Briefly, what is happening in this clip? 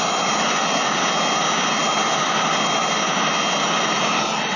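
Electric heat gun running steadily, its fan blowing hot air over the weathered plastic of a mailbox lid to restore its faded surface. The sound is an even rush of air with a thin steady whine.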